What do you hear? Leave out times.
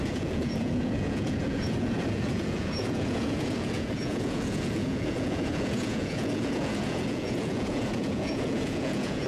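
BNSF intermodal freight train rolling past at speed: a steady, loud rumble of steel wheels on rail from double-stack container well cars and trailer-carrying flatcars.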